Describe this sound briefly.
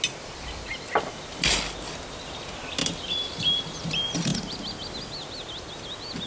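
Scattered sharp knocks and clinks from an iron campfire pot-hanger rod being worked into the ground, a few single strikes spread apart.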